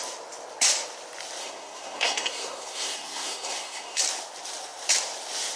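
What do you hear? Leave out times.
Machete chopping at brush and vines.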